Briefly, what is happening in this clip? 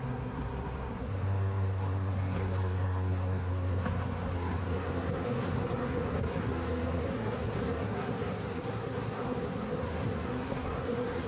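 Many bees buzzing in a steady hum.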